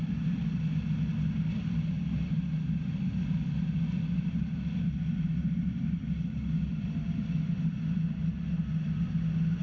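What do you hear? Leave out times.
Metre-gauge electric train of the Zentralbahn running steadily, with a low hum and rumble from the running gear.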